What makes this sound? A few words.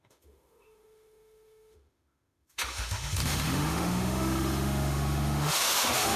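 car engine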